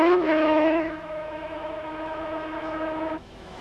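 250cc two-stroke racing motorcycle engine running flat out with a steady buzzing note, fading after about a second as the bike pulls away, then cutting off suddenly near the end.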